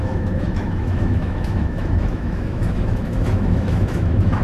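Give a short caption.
Tatra KT4D articulated tram running slowly, heard from inside the passenger saloon.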